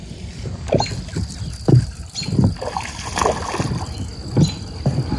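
A small hooked fish splashing and thrashing at the pond surface as it is reeled in: several short, faint splashes about a second apart.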